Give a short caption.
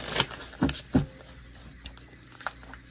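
Tarot cards being shuffled and handled: papery swishing and a string of sharp, irregular slaps and taps of the cards.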